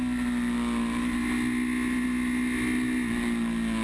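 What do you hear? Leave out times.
Aprilia sport bike's engine running hard at track speed, heard from onboard.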